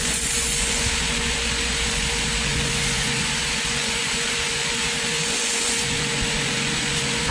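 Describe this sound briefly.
Old cast-iron wood lathe running steadily with a wooden bowl spinning on it: an even motor hum under a hiss.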